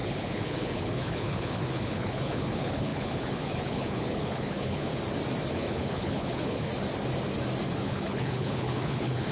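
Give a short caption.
Paper lamination machine running.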